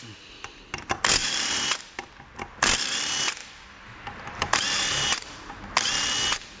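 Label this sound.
impact wrench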